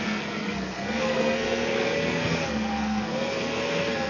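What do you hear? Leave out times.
Forklift driving, its motor running with a steady hum that shifts up and down in pitch a few times as it moves along.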